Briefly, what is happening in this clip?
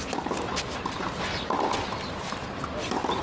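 Tennis rally on a clay court.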